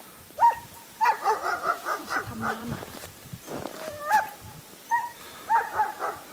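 German shepherd whining and yipping in short, high-pitched calls, in several bursts.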